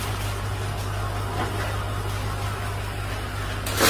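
Aquarium water pump running: a steady low hum under a faint even hiss.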